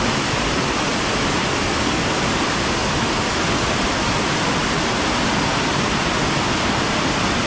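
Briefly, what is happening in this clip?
Steady rushing of a large waterfall.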